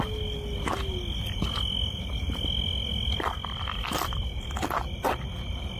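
Footsteps crunching on a dry dirt path through scrub, over a steady high chirring of crickets. A long drawn-out wailing cry, slowly falling in pitch, trails off about one and a half seconds in.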